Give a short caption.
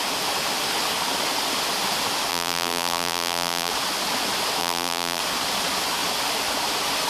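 Waterfall cascading down rock into a boulder-filled stream: a steady, unbroken rush of falling and splashing water.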